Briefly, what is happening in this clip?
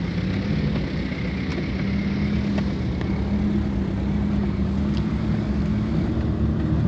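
A vehicle engine running steadily at a constant, slightly wavering pitch, with rumble from driving over a rough dirt road.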